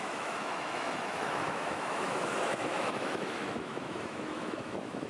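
Small waves breaking and washing up a sandy beach: a steady rushing hiss that swells in the middle and eases a little toward the end.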